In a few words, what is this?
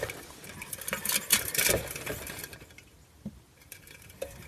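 degu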